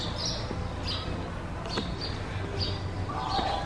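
Small birds chirping in the trees: short, high calls every half second to a second, over a steady low background rumble.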